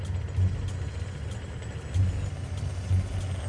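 Metal-spinning lathe running with a steady low hum and recurring louder swells, a hand-held spinning tool being pressed against the 18-carat gold cup blank turning on the chuck.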